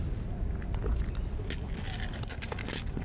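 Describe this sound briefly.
Cat crunching dry kibble: a run of sharp cracks and clicks as it chews.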